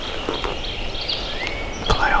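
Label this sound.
footsteps and birds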